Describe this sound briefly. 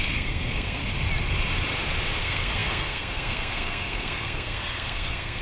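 Speedboat running at speed: a steady low rumble of the engine and rushing water under heavy wind buffeting on the microphone.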